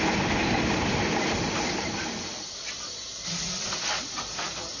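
Queensland Railways A10-class steam locomotive No. 6, built by Neilson in 1865, running along the line with its wheels and train noise on the rails, heard from its tender. After a cut, the locomotive stands and hisses steam in several short bursts.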